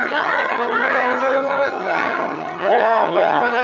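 Many people talking at once: overlapping chatter of a group of adults.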